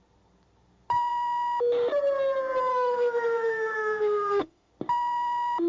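Fire dispatch radio alert tones: a steady high tone, a brief lower tone, then a long tone sliding slowly down in pitch that cuts off abruptly. After a short gap the sequence starts again.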